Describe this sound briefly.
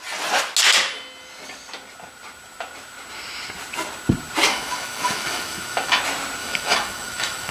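Metal hand tools clattering and clinking on a cluttered workbench as they are sorted through and picked up.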